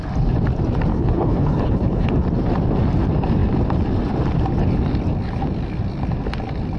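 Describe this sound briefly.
Wind buffeting a GoPro's microphone on a fast mountain-bike descent, with the bike rattling and knocking over a rough dirt trail.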